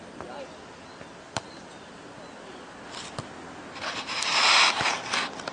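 A sharp slap of a beach volleyball being hit, then a loud scuffing hiss of sand kicked up by a player's feet close to the ground-level microphone, lasting about a second and a half.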